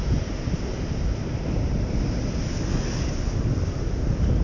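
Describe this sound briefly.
Sea surf washing against a rocky shore, with wind buffeting the microphone.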